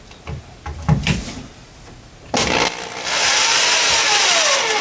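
Cordless drill driving a self-tapping truss screw through plexiglass into the wooden crib rail. It starts about three seconds in, after two sharp clicks, as a steady motor whine. The pitch sinks as the screw goes in, then rises again near the end.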